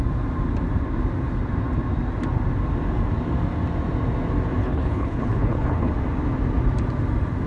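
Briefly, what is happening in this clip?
A 2012 Nissan Sentra 2.0 heard from inside the cabin as it accelerates from about 40 to 65 mph: steady road and engine rumble, with a faint whine that rises slowly in pitch.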